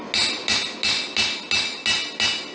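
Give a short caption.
Hand hammer forging a red-hot Damascus steel knife blade on an anvil.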